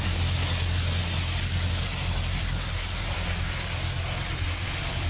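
Small petrol engine of a garden machine running steadily at a constant speed, with a strong low hum under a broad hiss.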